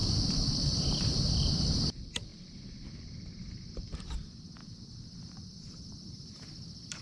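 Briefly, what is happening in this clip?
Steady high-pitched chorus of crickets and other insects, with a low hum of distant highway traffic underneath.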